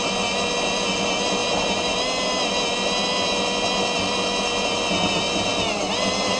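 Power drill motor running with a steady whine as a twist bit bores into a welded steel plate; the pitch dips briefly about six seconds in, then comes back up.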